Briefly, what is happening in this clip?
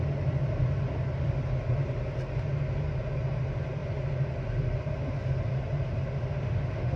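Steady low hum of a car's engine and tyres heard from inside the cabin while driving.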